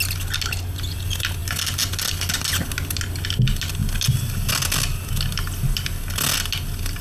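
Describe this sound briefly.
Sped-up carpentry work sounds.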